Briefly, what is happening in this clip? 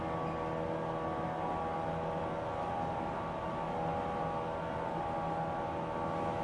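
Inside a JR West 475 series electric multiple unit motor car: a steady rumble with an electric hum of several fixed tones that holds level and pitch throughout.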